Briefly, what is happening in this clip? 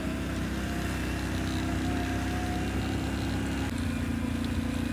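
Quad bike engine running steadily.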